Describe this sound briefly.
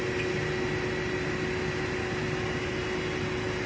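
PP/PE plastic board extrusion line running: a steady mechanical drone with a constant whine held through it.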